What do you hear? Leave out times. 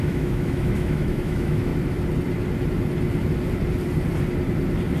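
Steady low room rumble with a faint constant hum tone, and a few soft knocks of bare feet on the studio floor.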